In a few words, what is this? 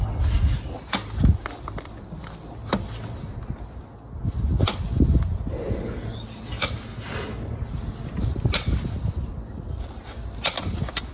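hoof nippers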